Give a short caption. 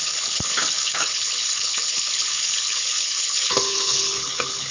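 Sliced onions sizzling in hot oil in an aluminium pot, being fried until reddish-brown, with a spoon clicking against the pot now and then as they are stirred.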